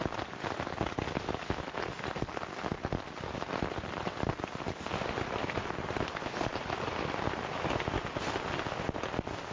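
Heavy rain pattering densely and without pause on the fabric of a NatureHike Vik tent, heard from inside the tent.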